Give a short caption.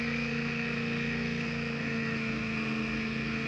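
Yamaha R1's inline-four engine running at a nearly constant speed while riding.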